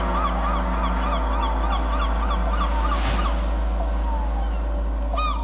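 Gulls calling: a fast run of short repeated cries, then a few longer, falling calls near the end, over a steady low drone.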